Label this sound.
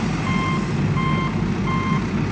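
reversing alarm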